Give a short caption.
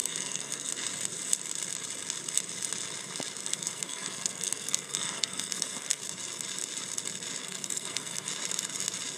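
Stick-welding arc from a 1/8-inch 7018 rod at about 120 amps, crackling and sizzling steadily with many small pops as a vertical-up pass is run.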